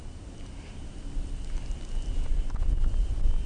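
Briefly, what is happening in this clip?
Wind buffeting the microphone: a loud, uneven low rumble throughout.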